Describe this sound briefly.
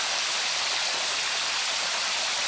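Steady hiss of water jetting from the open end of a fire hose and spraying back down.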